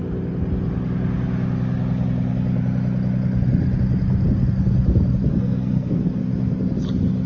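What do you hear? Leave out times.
Ford F-150 Raptor's 3.5-litre twin-turbo V6 idling steadily.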